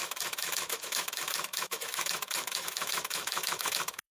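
Typewriter keystrokes, a quick uneven run of sharp clacks at about six a second, typing out on-screen text.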